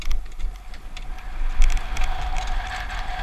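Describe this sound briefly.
Mountain bikes rolling down a dirt forest trail.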